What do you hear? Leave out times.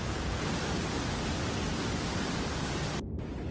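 Torrential rain pouring down in a steady, dense hiss, with wind on the microphone.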